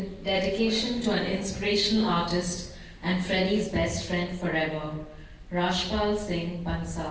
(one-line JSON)
{"title": "ataka, ranga shankar theatre - bangalor, karnataka, ranga shankar theatre", "date": "2011-02-15 15:12:00", "description": "a third recording at the same location - here: an anouncement\ninternational city scapes - social ambiences, art spaces and topographic field recordings", "latitude": "12.91", "longitude": "77.59", "altitude": "920", "timezone": "Asia/Kolkata"}